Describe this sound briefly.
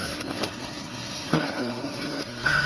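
Bee vacuum running with a steady hum while its hose is worked around inside the soffit, sucking up honey bees, with a few short knocks of the hose against the structure.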